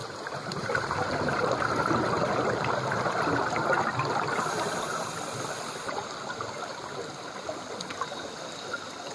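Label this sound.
scuba bubbles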